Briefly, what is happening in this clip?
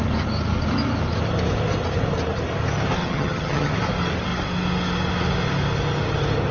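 Large Komatsu crawler bulldozer's diesel engine running under load.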